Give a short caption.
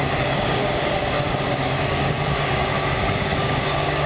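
Quadcopter drone's electric motors and propellers running in flight: a steady whine of several tones that drift slightly up and down in pitch as the drone manoeuvres, over a low rumble.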